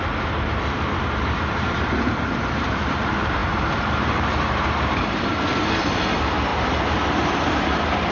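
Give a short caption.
Diesel freight locomotives passing close by, their engines running with a deep rumble and a thin wheel squeal on top.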